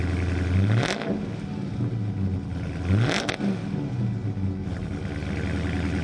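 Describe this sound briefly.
Dodge Charger Scat Pack's 6.4-litre (392) HEMI V8 cold-starting.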